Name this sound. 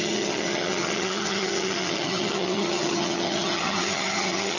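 truck engine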